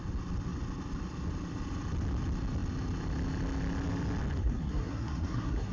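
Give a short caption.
Wind rushing over a motorcycle-mounted camera while riding, with the motorcycle's engine running underneath.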